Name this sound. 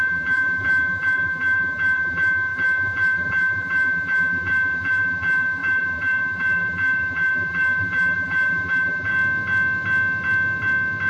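crossing bell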